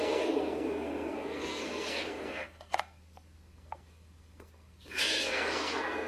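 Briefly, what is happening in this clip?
Can of expanding spray foam dispensing through its straw nozzle.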